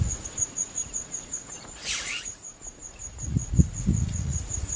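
Insects chirping in a steady, rapid high-pitched pulse, with a single falling whistle about two seconds in and some low rumbles and knocks in the second half.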